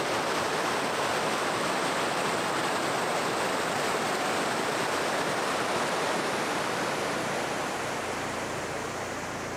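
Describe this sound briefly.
The Argen river rushing steadily over rock cascades and small waterfalls.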